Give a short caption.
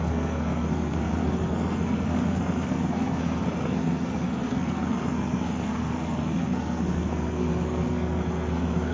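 Tata Hitachi crawler excavator's diesel engine running steadily with a low, even hum as the machine digs into the hillside.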